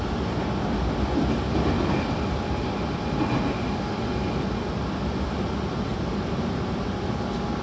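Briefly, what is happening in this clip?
Tobu 20400 series electric train running, heard inside the passenger car.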